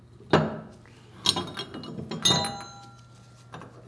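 Metal clinking and knocking as a seat removal tool unscrews the valve seat from a cast dump valve body and lifts it out: three sharp clinks about a second apart, the last ringing briefly, then a couple of faint clicks.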